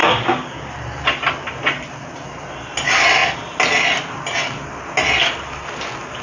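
Flat metal spatula scraping and clinking against a metal kadai while stirring mustard seeds in a little hot oil, in short irregular strokes with the sharpest clinks near the start.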